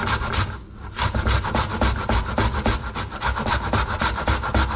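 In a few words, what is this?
knife chopping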